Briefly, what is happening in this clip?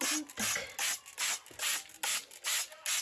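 Small hand trigger spray bottle misting houseplants.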